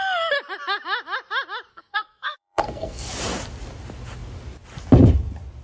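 A high-pitched voice gives one long falling note, then a quick run of short rising yips, about five a second. Then comes a single loud thump as a dog's chew bone is kicked over onto the floor.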